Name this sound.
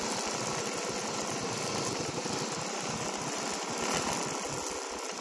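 dirt bike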